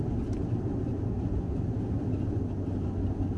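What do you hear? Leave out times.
Cabin noise of a Bombardier Dash 8 Q400 turboprop airliner taxiing after landing: a steady low drone from the engines and the ground roll.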